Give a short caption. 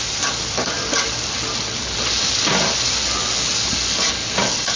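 Beef, pepper and carrot strips frying in a miniature copper wok.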